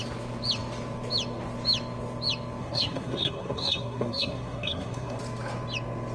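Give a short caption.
Newly hatched chicken chick peeping.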